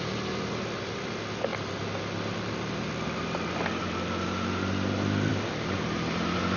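A vehicle engine running steadily, with a faint whine that rises slowly in pitch twice, and a couple of light clicks.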